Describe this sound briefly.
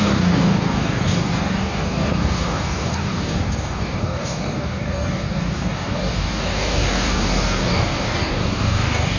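Road traffic: bus, truck and motorcycle engines running and passing close, a steady low rumble.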